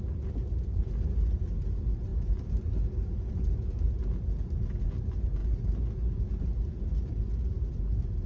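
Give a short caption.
A car driving along, with a steady low rumble of engine and road noise.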